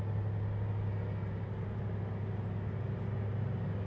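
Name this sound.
diesel engine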